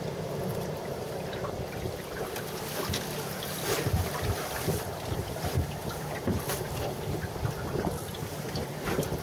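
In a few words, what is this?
wind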